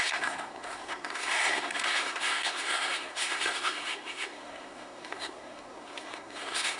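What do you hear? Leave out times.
A 15 cm square sheet of origami paper being folded by hand: irregular rustling and crinkling, with sharp short swipes as the folds are pressed and creased, and brief quieter pauses between.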